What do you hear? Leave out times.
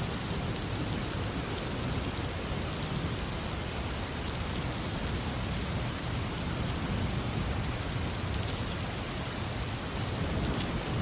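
Steady rain falling, with low rolls of thunder.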